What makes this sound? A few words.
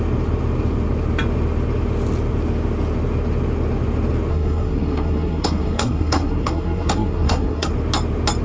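hammer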